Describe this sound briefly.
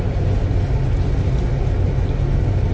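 Steady low rumble inside a van's cabin.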